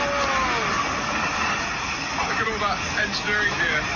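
A train-spotting clip played through a phone's small speaker: a Class 66 diesel freight locomotive passing with a steady rumbling rush, and a man's excited voice calling out over it.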